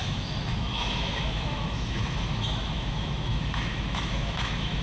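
Echoing sports-hall ambience during a volleyball game: a steady low hum, distant chatter and a few faint knocks of balls and shoes on the courts.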